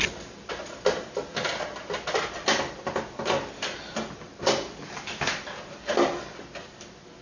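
A hard drive being shifted by hand against the metal panel of a PC case as it is lined up with the mounting holes: irregular clicks and knocks, with a few louder knocks, the loudest about half a second in and near the end.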